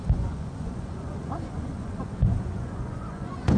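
Aerial firework shells bursting: three sharp bangs, the third near the end the loudest, each trailing off in a brief rumble, with faint crowd chatter underneath.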